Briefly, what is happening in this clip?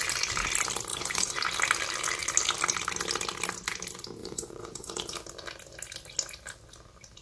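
Old engine oil mixed with water pouring in a stream from the drain hole of a Chevy 454 big-block's oil pan and splashing into a plastic drain pan.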